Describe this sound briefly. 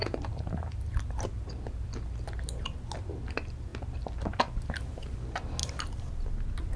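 Close-miked mouth sounds of eating ice cream: many small, sharp wet clicks and smacks of chewing and swallowing a spoonful.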